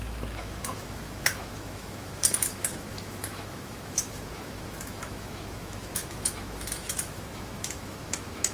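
Light, irregular metallic clicks of a nipple wrench fitting onto and turning the percussion nipples in an Uberti 1851 Colt Navy revolver's steel cylinder as they are snugged down by hand.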